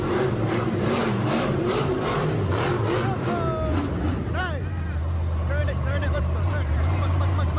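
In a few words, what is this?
monster truck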